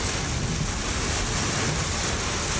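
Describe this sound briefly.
Rain on a car's roof and windshield heard from inside the cabin: a steady dense hiss with a low rumble underneath.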